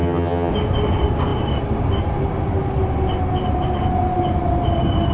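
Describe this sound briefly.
Kintetsu 6020 series electric train running, heard from aboard.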